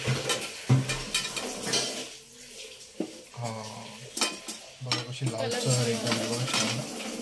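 A metal spoon stirring in a cooking pot, clinking and scraping against it in irregular strokes over a frying sizzle.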